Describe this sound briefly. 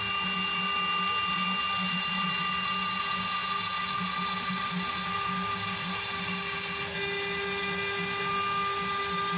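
Homemade CNC router spindle running steadily with a high whine while its bit carves a relief into a wooden panel.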